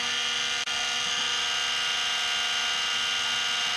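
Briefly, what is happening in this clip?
Benchtop mini metal lathe running at speed: a steady high whine from its motor and gear train while the tool cuts metal and throws chips.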